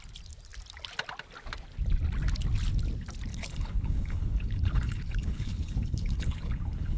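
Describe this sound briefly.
Canoe paddle strokes in lake water.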